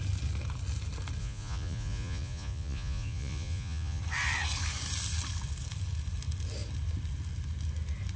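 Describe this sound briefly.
Paratha frying in oil on a griddle: a steady sizzle.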